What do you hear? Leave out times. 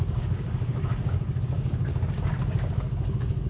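An engine runs steadily at a low pitch without change, with a few faint clicks over it.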